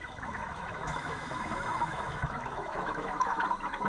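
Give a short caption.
A scuba diver breathing through a regulator, recorded underwater.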